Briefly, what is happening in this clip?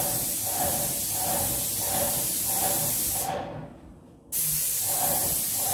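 Graco airless paint sprayer gun hissing as it sprays paint.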